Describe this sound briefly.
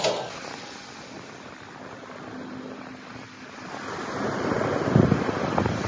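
Ocean surf washing up a beach, with wind rumbling on the microphone.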